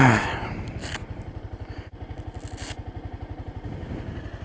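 Honda CBR300R's single-cylinder engine idling with an even, rapid pulse. A loud rustle of gloved hands fumbling at the helmet strap near the start, and another brief rustle about three seconds in.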